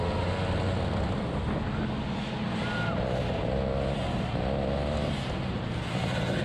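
Engine of a 50cc two-stroke motocross bike heard from on board, its pitch rising and falling again and again as the throttle is opened and closed through the turns.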